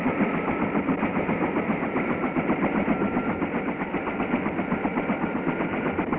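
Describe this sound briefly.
UH-1 Huey helicopter in flight: a fast, even beat from the two-blade main rotor over the turbine engine's running noise.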